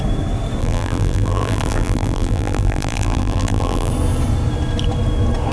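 Passenger train's brakes squealing as it slows to a stop: a thin steady high squeal over a low rumble, with a quick run of sharp clicks and knocks a couple of seconds in.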